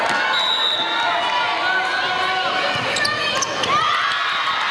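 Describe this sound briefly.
Volleyball match sounds in a gym: the ball being struck and bouncing on the hardwood court at intervals, over a constant chatter of players' and spectators' voices.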